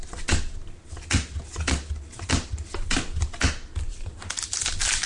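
Football trading cards and card-pack wrappers being handled by hand: scattered sharp clicks and crinkles as cards are shuffled and wrappers rustle, coming thicker a little after four seconds in.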